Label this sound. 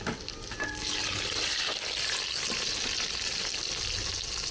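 frying food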